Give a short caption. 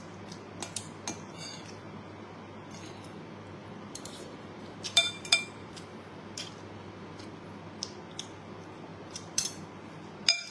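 A metal spoon and fork clinking and scraping against a ceramic bowl during eating, in irregular sharp clinks.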